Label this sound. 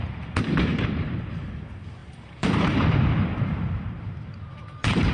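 gunfire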